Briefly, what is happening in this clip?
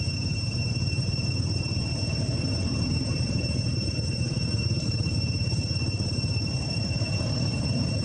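Cicadas holding one high, unbroken whine, over a steady low rumble.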